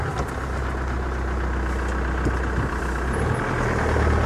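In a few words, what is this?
car engine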